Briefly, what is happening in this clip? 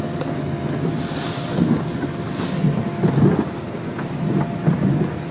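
Engine of a 26-foot Tollycraft cruiser running steadily under way in rough water, heard from the helm.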